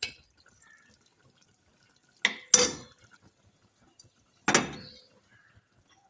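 A metal serving spoon clinking and scraping against a metal cooking pot and a plate as curry is spooned out. There are a couple of light clicks at first, then louder clinks with a brief ring about two seconds in and again about four and a half seconds in.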